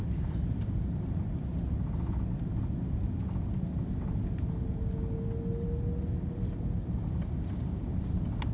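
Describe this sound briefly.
Steady low rumble of an Airbus A330-300's engines and rushing air heard inside the cabin on final approach, flaps extended.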